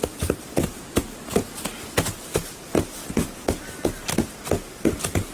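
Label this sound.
hand slapping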